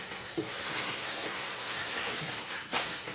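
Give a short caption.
Plastic packing wrap rustling and crinkling as it is pulled out of a cardboard box.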